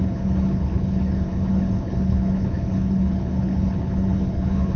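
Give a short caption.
Steady drone inside the cabin of an Embraer ERJ-145 regional jet: a low hum with faint steady whining tones over it, unchanging in pitch and level.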